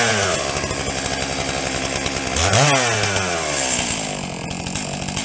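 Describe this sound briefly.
Stihl 661 chainsaw with square-ground full-chisel chain.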